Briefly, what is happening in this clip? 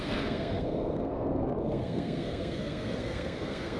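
Whitewater rapids rushing loudly around a kayak, heard on a boat-mounted camera.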